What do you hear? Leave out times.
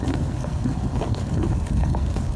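Soda fizzing and trickling as it is poured from a plastic soda bottle after its Mentos reaction, a scatter of small crackling ticks, over a low rumble of wind on the microphone.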